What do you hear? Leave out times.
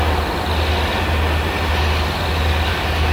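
Approaching diesel-electric freight locomotives (G class G531 leading an XR and a T class) working a container train: a steady low rumble that pulses, with a haze of running noise above it.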